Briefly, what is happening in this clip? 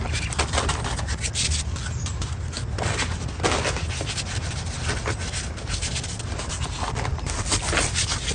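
Hand scrubbing of a dirty aluminium engine block from a Porsche Boxster 986 with a handheld scrubber soaked in foam cleaner: irregular rubbing and scratching strokes, with a few longer, harder strokes, over a steady low background rumble.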